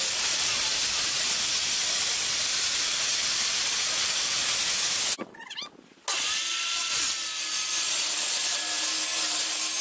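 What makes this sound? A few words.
circular saw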